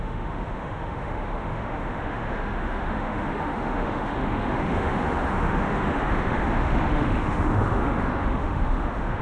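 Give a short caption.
Road traffic: passing vehicles with tyre noise swelling and fading.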